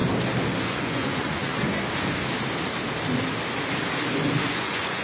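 Heavy rain pouring down steadily, mixed with the rush of muddy floodwater flowing fast along a street.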